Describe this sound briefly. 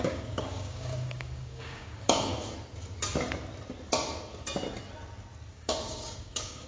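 Steel spatula clinking and scraping against a steel kadhai and a steel plate in irregular sharp strikes as fried gujiya are lifted out of the oil, over a faint sizzle of hot frying oil.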